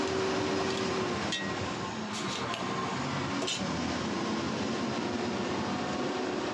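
Pork pieces cooking in a pot, a loud steady hiss, with a few sharp clicks in the first four seconds.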